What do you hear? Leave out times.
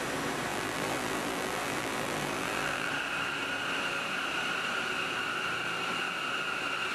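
Steady machine-shop noise: an even hiss and rumble of running machinery.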